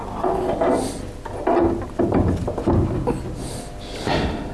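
Metal knocking and scraping as the hub carrier with its brake disc is worked onto the splined outer end of a new drive shaft, with a few sharp clunks in the middle and rubbing in between.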